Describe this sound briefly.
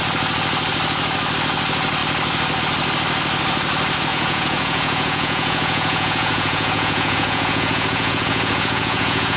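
Band sawmill running and cutting a long, bone-dry teak log: a steady machine hum under a dense hiss from the blade in the wood.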